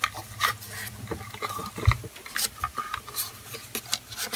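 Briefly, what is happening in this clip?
Hands handling a clear plastic watch display case: scattered light clicks, taps and rubbing of fingers on plastic.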